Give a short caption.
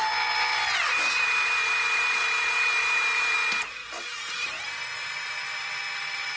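Scale model wheel loader's motor-driven hydraulic system running with a steady, multi-toned whine whose pitch sags and recovers again and again as the servo-worked valves move the boom and bucket.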